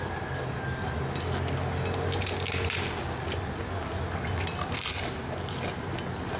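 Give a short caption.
Mouth-close crunching and chewing of raw vegetables such as cabbage leaf.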